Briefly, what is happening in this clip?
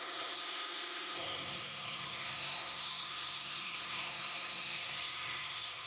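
Angle grinder with a cut-off disc cutting through 1.4 mm galvanized iron sheet.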